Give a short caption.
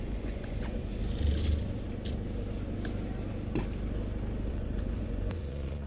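Steady low rumble of an underground car park, with scattered sharp clicks and knocks from metal shopping carts being pushed along the queue.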